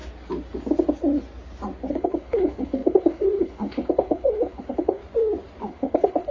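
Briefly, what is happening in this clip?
Pigeons cooing: a run of low coos one after another, with only brief pauses between phrases.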